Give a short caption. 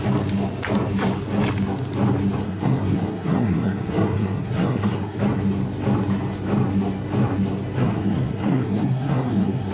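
Zanussi ZWT71401WA front-loading washing machine spinning a load of two soaked towels.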